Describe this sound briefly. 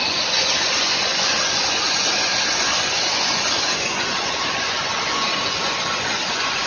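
Electric angle grinder whining steadily as its disc grinds into a block of andesite stone, hollowing out the bowl of a stone mortar, with a rough grinding hiss.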